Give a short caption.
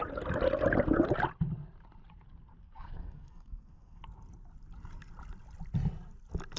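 Muffled water noise heard through an underwater action camera as a diver swims: an uneven low rushing and gurgling.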